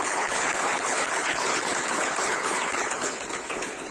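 Audience applauding, a dense clatter of many hands clapping that fades toward the end.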